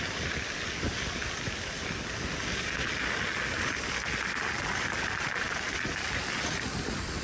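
Wind rumbling on the microphone of a moving bicycle, with a crackling hiss that swells for a few seconds in the middle.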